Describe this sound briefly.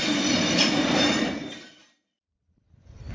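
Diesel locomotive running past on a yard track: a steady engine note under wheel noise, with thin high squeals from the wheels and repeated clicks over the rail joints.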